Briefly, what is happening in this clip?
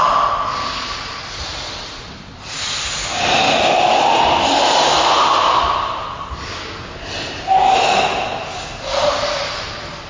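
Goju-ryu ibuki breathing by several karateka in a sanchin-stance kata.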